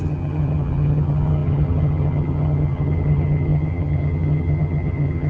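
A loud, steady, deep rumble with a faint high, even tone held through it.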